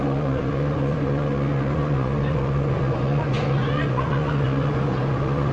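Steady low drone of a ship's machinery heard on deck, a constant hum with background chatter of a crowd.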